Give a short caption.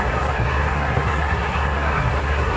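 Steady low mechanical rumble from distant machinery or traffic.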